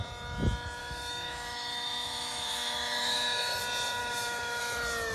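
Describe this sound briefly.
Radio-controlled model helicopter flying.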